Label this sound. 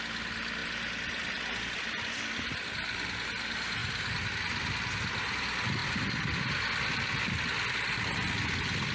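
truck engine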